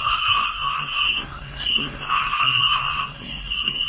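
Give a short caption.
Rice-field night chorus.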